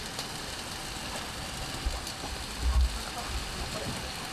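Steady outdoor wind noise, with irregular gusts buffeting the microphone as low rumbles, the strongest about two and three seconds in.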